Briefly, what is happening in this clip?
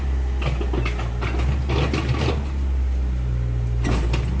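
Mini excavator's diesel engine running steadily under load, with repeated metallic clanks and knocks from its bucket and steel tracks as it works in mud to get a thrown track back on.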